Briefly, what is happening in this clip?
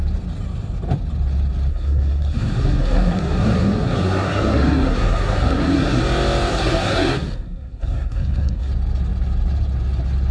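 Drag-race Dodge Dart's engine running at a steady low idle as the car creeps forward.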